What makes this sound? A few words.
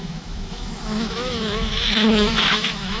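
bees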